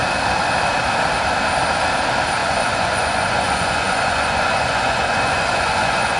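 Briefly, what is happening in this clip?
English Electric Lightning's Rolls-Royce Avon turbojets running steadily on the ground: a constant jet roar with a high, steady whine, growing slightly louder in the later part.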